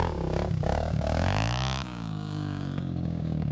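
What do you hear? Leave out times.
A 300cc sport ATV engine being ridden hard, its revs rising and falling again and again as the throttle is worked for wheelies.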